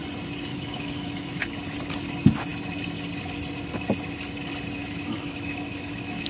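Steady low hum of a boat motor running at low speed, with water lapping and a few light knocks against the pontoon boat, the sharpest one near two and a half seconds in.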